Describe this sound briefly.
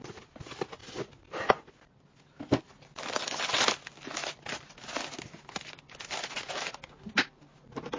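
Packaged goods being handled and set into plastic storage bins and onto shelves: crinkling wrappers, taps and scrapes in quick succession.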